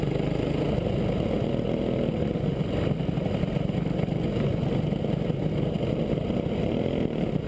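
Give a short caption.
Go-kart engine running hard, recorded close up on board the kart, its pitch rising and falling without let-up.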